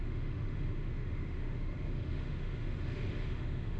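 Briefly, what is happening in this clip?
Ship's deck crane machinery running steadily under load while its grab is closed and hoisted at once, a loud continuous low rumble.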